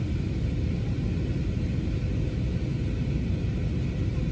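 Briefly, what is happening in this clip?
Steady cabin rumble of an Airbus A321neo with CFM LEAP-1A engines in descent: engine and airflow noise heard from a rear window seat, with a faint steady hum above the rumble.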